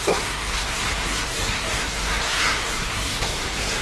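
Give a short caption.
Writing by hand: steady scratchy rubbing strokes of a pen or chalk on the writing surface.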